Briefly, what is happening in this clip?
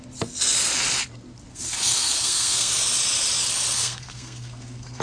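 Water hose spraying onto a plastic fish-cleaning table to rinse off blood: a short burst.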